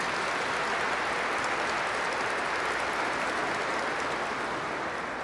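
A large congregation applauding, a steady round of clapping that fades away near the end.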